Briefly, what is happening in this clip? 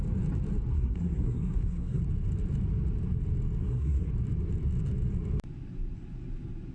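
Steady low rumble of airliner cabin noise in flight.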